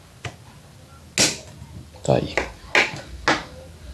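Sharp clicks from a pickup tailgate handle mechanism worked with needle-nose pliers as a small retaining clip is squeezed into place: one loud snap about one and a half seconds in, then two more clicks near the end.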